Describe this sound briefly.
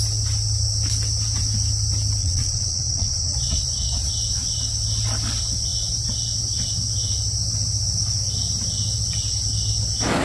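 Insects chirring in a steady high-pitched chorus over a faint low hum.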